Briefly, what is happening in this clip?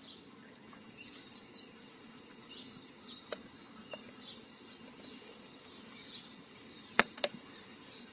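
Insects chirring in a steady, high, even drone.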